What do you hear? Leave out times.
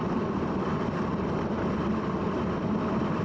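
Steady engine and road noise of a vehicle driving, with no change in speed.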